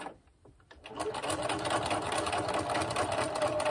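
Domestic sewing machine doing free-motion stitching with the feed dogs dropped. It stops briefly just after the start, starts again about a second in, then runs at a fast, even stitch rate with a steady motor whine.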